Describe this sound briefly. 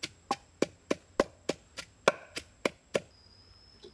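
Wooden pestle pounding fresh chilies and garlic into a paste in a wooden mortar.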